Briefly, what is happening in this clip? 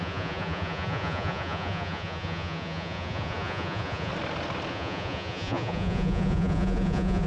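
Engine running steadily.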